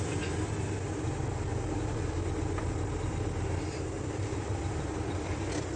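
Mack dump truck's diesel engine running steadily at low speed, heard from inside the cab while the truck eases into position for loading.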